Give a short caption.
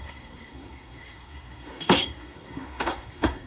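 Chopped onion and garlic sizzling in hot oil in a stainless steel pot, with a few sharp knocks.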